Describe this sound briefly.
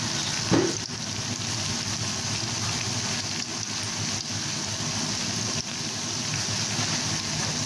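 Seasoned, flour-coated tofu balls deep-frying in hot oil in a wok: a steady, dense sizzle of bubbling oil.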